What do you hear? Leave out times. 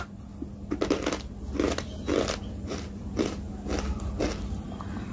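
Biting and crunching into a hard blue block held at the mouth, close to the microphone.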